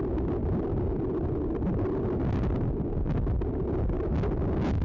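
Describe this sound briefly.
Loud, muffled underwater noise from a camera held in the sea: a steady rush of water against the housing, with scattered short crackles.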